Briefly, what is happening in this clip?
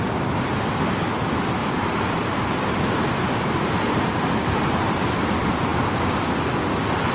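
Rough winter surf of the Sea of Japan breaking over a rocky shore.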